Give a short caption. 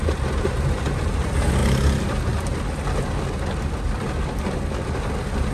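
A car's engine and road noise, a steady low rumble, with the hiss of heavy rain over it.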